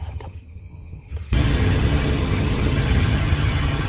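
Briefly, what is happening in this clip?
Ford F-150 pickup's engine running at a steady idle, heard from inside the cab.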